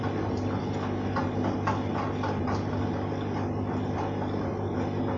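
Arçelik 3340SJ front-loading washing machine turning its drum in the wash stage: a steady motor hum, with the soaked load sloshing in the water and many small knocks and clicks from the tumbling drum.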